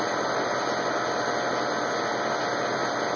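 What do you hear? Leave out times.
Steady, even background noise with a faint hum of steady tones running through it, and no thunder.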